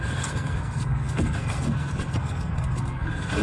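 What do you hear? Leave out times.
Light metallic clicking and jangling as a metal fuel-filter bracket is handled and worked into place around a diesel fuel filter's canister.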